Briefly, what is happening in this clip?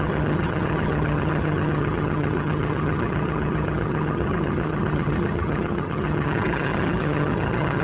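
Massey Ferguson 5445 tractor's four-cylinder diesel engine idling steadily.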